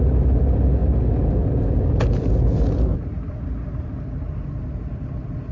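Road and engine rumble of a moving car heard from inside the cabin. It drops noticeably about three seconds in, with a brief click about two seconds in.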